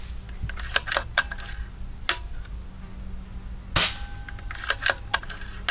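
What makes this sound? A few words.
air rifle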